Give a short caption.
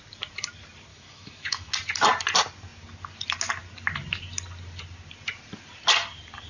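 Piglet slurping milk from a stainless steel bowl: irregular wet smacks and clicks.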